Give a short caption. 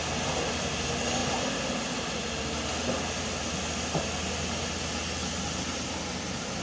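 Diesel engines of a Volvo crawler excavator and a dump truck running steadily.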